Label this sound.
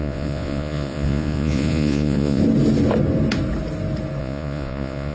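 potter's wheel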